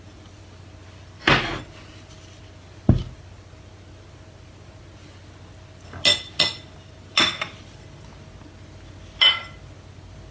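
A metal spoon clinking against china bowls and a glass saucer: six separate clinks, several with a short bright ring.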